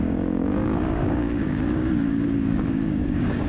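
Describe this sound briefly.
KTM 250 SX-F single-cylinder four-stroke motocross bike ridden around a track: the engine revs up and down continuously, its pitch rising and falling with throttle and gear changes.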